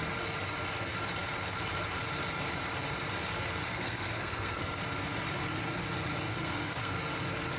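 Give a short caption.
Belt-driven wood lathe running steadily, its motor and drive giving a constant hum with a few steady whining tones while a wooden bed leg spins on it for polishing.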